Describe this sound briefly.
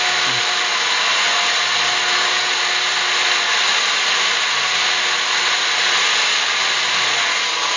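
Electric drill running continuously with its bit pressed and grinding into a smartphone's glass screen, a steady hissing whir over a motor hum whose pitch dips slightly now and then.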